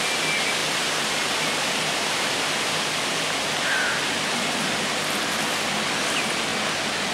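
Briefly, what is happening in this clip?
An inland cargo ship passing close by on a canal.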